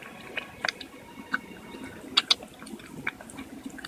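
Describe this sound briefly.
Chihuahua puppy chewing moist food from a stainless-steel bowl, faint, with scattered small clicks of eating against the bowl.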